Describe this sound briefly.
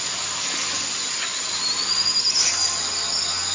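Insects chirring steadily at a high pitch.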